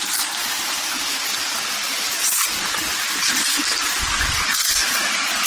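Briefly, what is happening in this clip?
A faint steady hiss.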